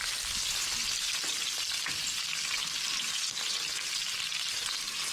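Hot oil sizzling steadily in a nonstick frying pan, with many small crackles and pops, where minced-beef patties have been frying.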